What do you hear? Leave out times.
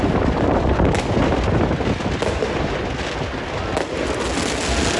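Fireworks display.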